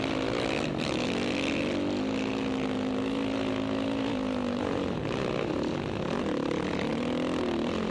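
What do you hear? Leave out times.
Dirt bike engine heard from on board, revving up and down as the throttle is worked over the sand.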